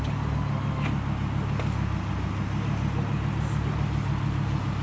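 Off-road competition buggy's engine running steadily at low revs, an even low hum with no revving.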